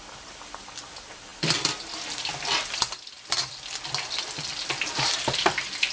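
Battered chicken pieces deep-frying in hot oil in a wok: a steady sizzle that turns louder and crackly about one and a half seconds in. A few knocks come as a wire spider strainer stirs the pieces against the wok.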